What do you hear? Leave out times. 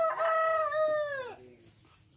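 A rooster crowing: a few short notes.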